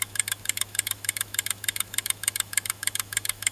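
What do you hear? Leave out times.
Rapid, evenly spaced clicking over a steady low hum.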